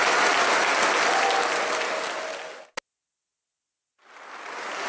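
Large audience applauding in a hall, fading out about three seconds in. A single sharp click follows, then about a second of dead silence before applause fades back in near the end.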